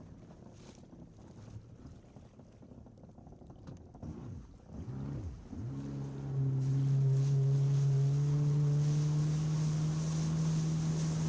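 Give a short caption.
Jet ski engine running low.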